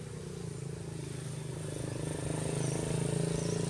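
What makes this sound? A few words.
vehicle engine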